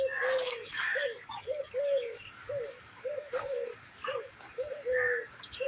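Doves cooing: a quick run of short, soft, arched notes, two or three a second and sometimes overlapping, with higher bird chirps mixed in.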